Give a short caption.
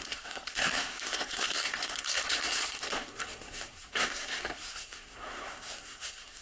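Wax paper wrapper of a 1989 Donruss baseball card pack being torn open and crinkled.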